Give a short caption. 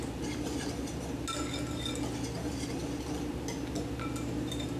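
Wire whisk beating wet cake batter in a glass mixing bowl: a continuous wet stirring with light ticks of the wires against the glass.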